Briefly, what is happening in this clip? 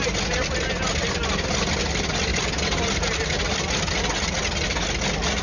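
A steady engine running at low power throughout, with no change in pitch or level, and voices in the background.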